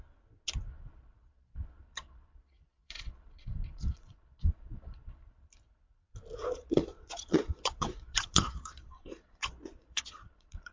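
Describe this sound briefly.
Close-miked crunching and chewing of candy-coated chocolate beans.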